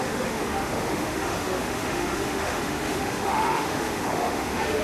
mannheim, main station, railroad traffic
recorded june 28th, 2008, around 10 p. m.
project: "hasenbrot - a private sound diary"